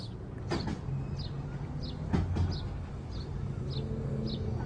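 A steady low mechanical hum, like a motor running, with a small bird chirping over and over, a little under twice a second, and two sharp knocks about one and two and a half seconds in.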